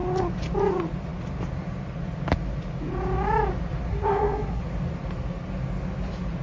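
Female cat in heat calling: four short, low yowls in two pairs, each rising and then falling in pitch. A single sharp click falls between the pairs.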